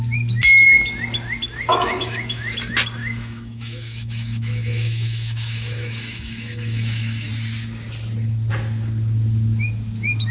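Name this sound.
spray paint can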